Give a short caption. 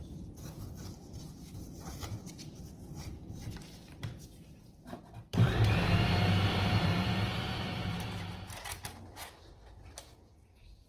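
A small electric appliance motor.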